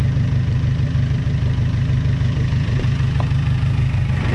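A small fishing boat's engine running steadily, a low, evenly pulsing hum heard from on board.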